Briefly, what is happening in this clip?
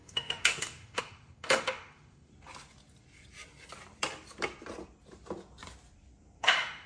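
Cardboard packaging inserts and plastic parts of a Dyson V10 cordless vacuum being handled during unboxing: irregular knocks, clicks and rustles as pieces are lifted out and set down on a hard tabletop.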